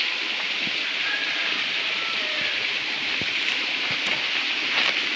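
Steady high hiss of forest background noise, with scattered soft knocks.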